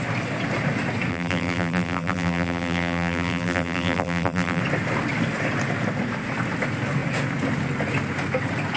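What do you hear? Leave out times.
Steady ride noise heard from aboard a small vehicle moving over a rough gravel lane: a low rumble of tyres on loose stones, with scattered small rattles and clicks.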